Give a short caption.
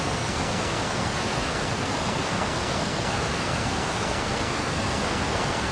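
Mountain stream rushing over rocks, a steady even rush of water.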